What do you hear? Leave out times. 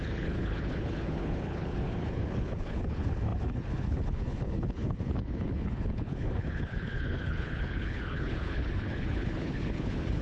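A 390cc four-stroke SR4 racing kart engine running hard, its pitch rising and falling with the throttle through the lap. The tyres squeal briefly several times through the corners.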